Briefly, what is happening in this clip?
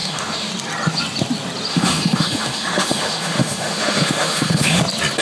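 A horse cantering on an arena's sand footing, its hoofbeats coming as soft repeated thuds.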